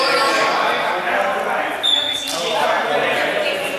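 Several voices talking over one another, echoing in a large sports hall, with a short high squeak about one and a half seconds in.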